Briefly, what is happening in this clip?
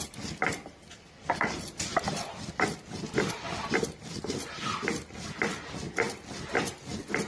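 Stone roller rocked back and forth on a flat grinding stone (sil-nora), crushing dried red chillies.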